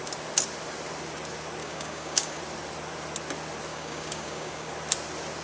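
Scattered sharp metallic clicks and ticks from a hand tool tightening the mounting bolts of a short-throw shifter, with three louder clicks at uneven intervals over a steady faint hiss.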